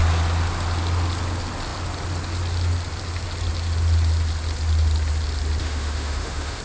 Manheim, village center - fountain, churchbells
Manheim, village center, on a a bench near a fountain, church bells at 8pm. Manheim will dissappear from 2020 on because of the expanding opencast mining north, Tagebau Hambach.
(Sony PCM D50, DPA4060)